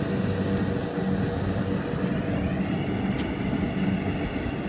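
Kubota rice combine harvester's engine running steadily while it cuts, a continuous low drone with a steady hum.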